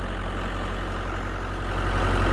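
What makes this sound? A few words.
tractor engine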